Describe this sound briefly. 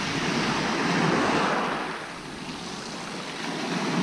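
Sea waves breaking and washing up the beach close by.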